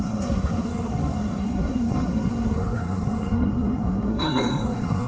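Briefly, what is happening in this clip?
Hanshin Railway electric train running, heard from inside the car.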